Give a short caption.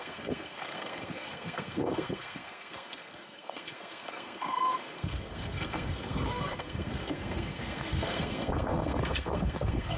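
Wind buffeting the microphone on a sailboat under way at sea, with water noise and scattered knocks and handling sounds.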